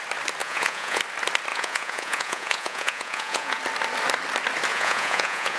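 Audience applause: many hands clapping in a dense, steady patter.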